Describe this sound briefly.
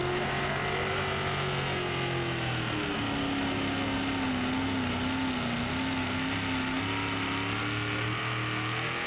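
Super Stock two-wheel-drive pulling truck, a late-1970s Ford pickup, running at full throttle as it drags a weight-transfer sled, its engine speed rising and falling through the pull.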